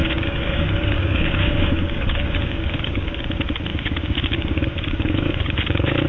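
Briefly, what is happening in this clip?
KTM 250 XC-F dirt bike's single-cylinder four-stroke engine running at fairly low revs on a rocky trail, with the bike rattling over the rough ground.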